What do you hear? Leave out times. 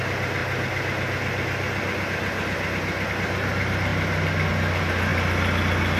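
Diesel engine of an ACE FX150 pick-and-carry hydra crane running steadily with a low hum while its hydraulic boom holds a steel overhead-crane girder aloft.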